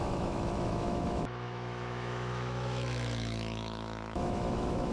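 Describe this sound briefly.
Mega Moto 212 minibike's 212cc single-cylinder four-stroke engine running flat out on a top-speed run, geared with a 46-tooth rear sprocket, with steady wind rush on an on-board camera.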